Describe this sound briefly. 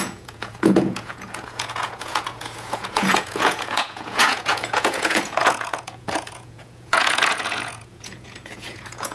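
Snips cutting through a hard clear plastic blister pack: a long series of sharp snaps and clicks.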